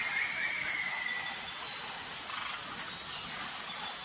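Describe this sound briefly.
Rainforest ambience.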